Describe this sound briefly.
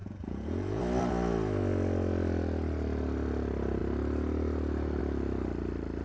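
Quad bike engine running hard at high revs.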